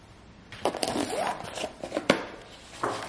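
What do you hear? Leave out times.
Clear plastic lid of a takeout container clicking and crackling as it is pried off.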